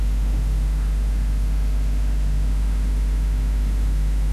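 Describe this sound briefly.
Steady low electrical hum with an even hiss, unchanging throughout.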